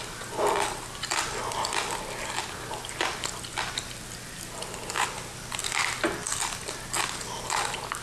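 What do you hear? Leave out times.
Crunchy bites and chewing of oil-free toasted rice crust (nurungji), a string of sharp, irregular crunches.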